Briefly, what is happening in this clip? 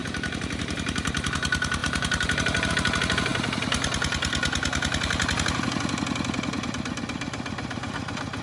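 Single-cylinder diesel engines of two-wheel walking tractors chugging steadily under load as they haul loaded trailers through deep mud.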